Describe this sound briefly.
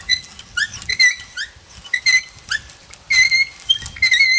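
Hand brace with an auger bit boring into a wooden pole, squeaking with each turn of the crank.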